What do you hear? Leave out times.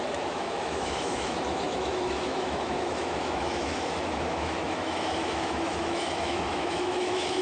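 Nankai 6000 series stainless-steel commuter train pulling out and accelerating past close by: wheels clacking over rail joints and some wheel squeal, with a motor hum that rises in pitch.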